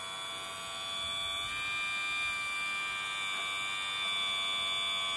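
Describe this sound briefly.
Hydraulic pump of an RC O&K RH6 PMS model excavator whining steadily while the arm and bucket are worked.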